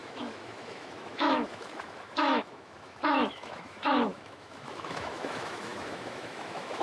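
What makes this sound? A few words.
penguin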